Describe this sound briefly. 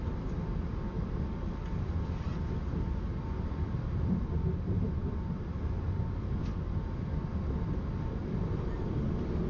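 Running noise of a JR Hokkaido Kamui limited express electric train heard inside the car: a steady rumble with a faint constant whine and a few light clicks, as the train runs in to its terminal stop.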